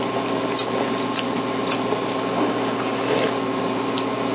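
Someone sipping stock from a small glass and tasting it: a few short wet lip smacks and clicks, with a brief slurp about three and a half seconds in, over a steady low hum.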